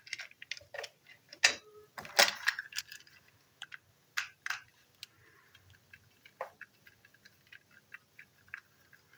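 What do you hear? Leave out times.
Plastic parts of TrackMaster toy train vans clicking and clattering as they are handled and fitted together, in irregular sharp clicks with a few louder knocks.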